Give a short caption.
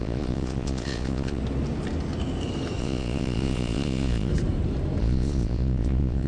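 Low, steady rumble on a ferry's car deck at the dock.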